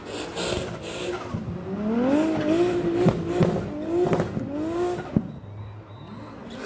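Drift car sliding with its rear tyres spinning, the tyres squealing in a wavering tone that rises and falls, over the engine at high revs in repeated surges. It eases off about five seconds in, then picks up again near the end.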